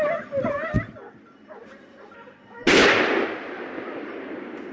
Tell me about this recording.
Une battue organisée sous le mont Julien, on entend les chiens qui pistent une demie douzaine de sangliers. A beat organized under the mount Julien, one hears the dogs that track half a dozen wild boars.